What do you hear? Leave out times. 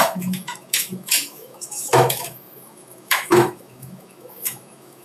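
Irregular small clicks and taps as a homemade airsoft rifle's stock and tiny screws are handled and fitted, with a small screwdriver driving the screws in; separate knocks with pauses between them.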